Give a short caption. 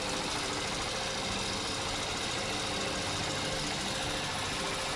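Engine of a small open-frame, tractor-like vehicle running steadily while it is driven along.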